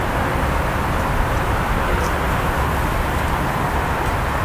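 Steady outdoor city ambience: a constant low rumble under an even hiss, with no distinct events.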